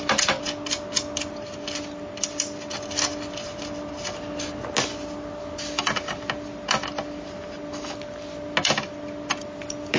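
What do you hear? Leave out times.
Irregular clicks, taps and light knocks of hands handling wires and small parts inside a sheet-metal chassis.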